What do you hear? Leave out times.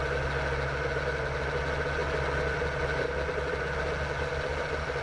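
Blade 350 QX quadcopter's motors and propellers whirring steadily, heard close up from the GoPro on board, with a high tone that wavers slightly in pitch as the motors adjust.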